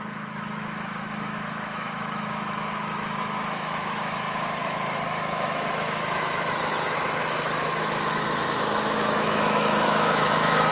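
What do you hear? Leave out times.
Elitech БЭС 6500 ЕМ petrol generator, an air-cooled single-cylinder four-stroke engine, running steadily under its load cable, growing louder as it is approached.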